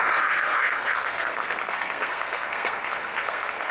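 Audience applauding, loudest in the first second, then steadier and a little quieter.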